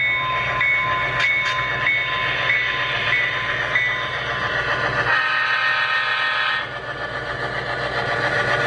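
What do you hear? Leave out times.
Diesel locomotive sounds from the HO-scale model.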